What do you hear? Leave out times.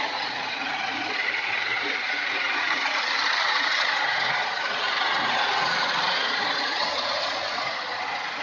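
Toy train's small electric motor and plastic gears whirring steadily as the locomotive pulls its cars around the track, swelling and fading as it circles.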